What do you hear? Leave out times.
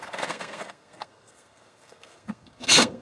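Handling noises at a plywood shelf.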